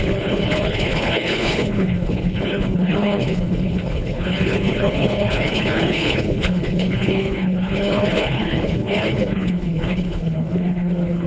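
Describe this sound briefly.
Suzuki Swift rally car's engine heard from inside the cabin, revving up through the gears: the pitch climbs, drops back at each gear change, and climbs again several times.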